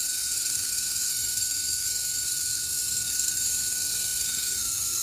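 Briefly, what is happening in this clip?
Homemade cordless mini drill's N-20 gear motor running as its bit drills through a thin PVC sheet.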